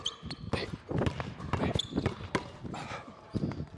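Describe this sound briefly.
A basketball dribbled and bounced on a hardwood gym floor, with repeated thuds of ball and feet and short high sneaker squeaks, echoing in a large hall.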